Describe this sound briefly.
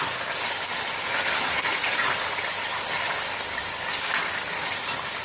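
Beef masala curry frying in oil with tomatoes and yogurt, a steady sizzle as the masala is cooked down.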